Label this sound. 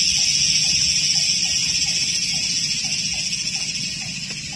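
insects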